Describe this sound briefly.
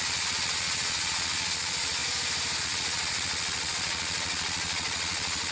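Horizontal band sawmill running steadily, its blade slicing a board from an albasia (sengon) log over the steady drone of the saw's drive.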